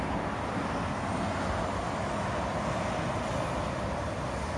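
Steady road traffic noise from a busy interchange: a continuous hiss of tyres and engines from passing vehicles, with no single event standing out.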